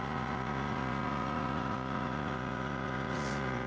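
12-volt Slime air compressor running steadily, a constant motor hum, with a brief hiss about three and a half seconds in.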